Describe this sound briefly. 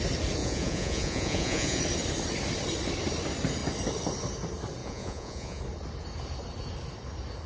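VIA Rail train of 1950s Budd stainless-steel passenger coaches rolling past on a tight curve, with steady wheel rumble and clacking and intermittent high-pitched flange squeal from the wheels in the curve.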